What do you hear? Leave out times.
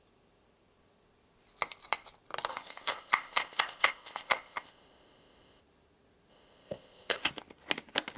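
Metal teaspoon clinking quickly against a small glass bowl as ketchup and hot sauce are mixed, in two bursts of rapid strikes with a short pause between.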